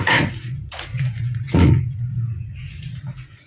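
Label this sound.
knock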